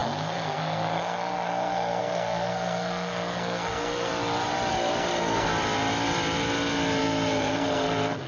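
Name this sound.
truck engine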